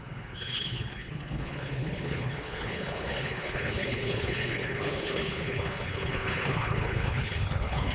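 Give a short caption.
City road traffic: vehicles running in a steady low rumble, with a few brief higher tones here and there.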